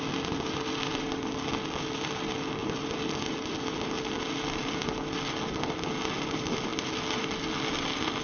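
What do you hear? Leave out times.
Stick-welding arc burning steadily as a Blue Demon ESt (Castarc) nickel-free cast iron electrode runs a bead on cast iron, with a steady hum underneath.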